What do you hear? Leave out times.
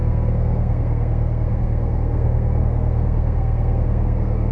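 Single-engine light aircraft's piston engine idling steadily with the propeller turning, heard from inside the cockpit as an even, low hum.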